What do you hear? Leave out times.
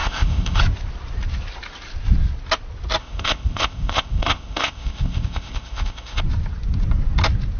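A hand-held stone tool rubbed and scraped in repeated strokes, abrading.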